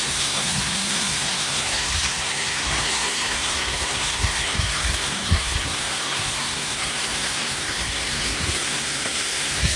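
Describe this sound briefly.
N scale model train running on its layout track: a steady hiss with a faint, wavering motor hum.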